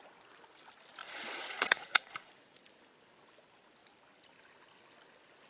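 Close handling noise: a brief rustle about half a second in that ends in two sharp clicks, then only a faint steady hiss.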